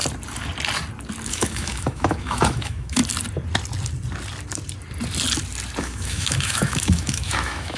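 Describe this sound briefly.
Hands rubbing a wet red marinade over a whole raw lamb carcass and working inside its cavity: irregular wet handling sounds, with a few sharp knocks.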